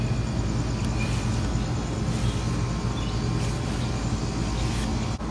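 Outdoor ambience: a steady low mechanical hum under a light hiss, with a few faint short bird chirps.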